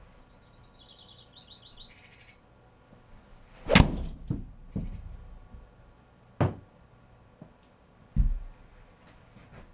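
A 6-iron striking a two-piece golf ball off a hitting mat, with the ball hitting the simulator's impact screen at once: one sharp, loud crack about three and a half seconds in, a well-struck shot. A few lighter knocks and thuds follow, and a brief run of high chirps sounds about half a second in.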